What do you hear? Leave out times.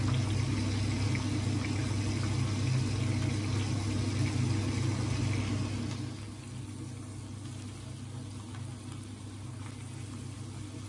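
Small whole masala-coated fish shallow-frying in oil in a pan, a steady sizzle over a low hum.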